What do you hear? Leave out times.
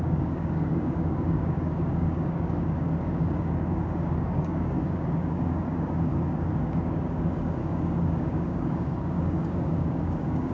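Steady cabin noise of a Boeing 737-700 in cruise flight: a constant low rumble of air rushing past the fuselage together with the hum of its CFM56-7B engines, with a faint steady whine above it.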